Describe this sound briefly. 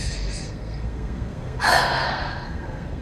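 A woman breathing close to the microphone.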